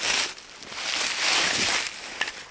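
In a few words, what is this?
forest debris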